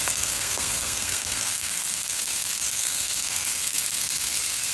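Crumbled sausage frying in a non-stick frying pan: a steady sizzling hiss with scattered small pops and crackles.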